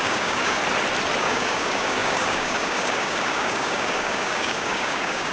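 A steady, even hiss like rain or running water, fading slowly.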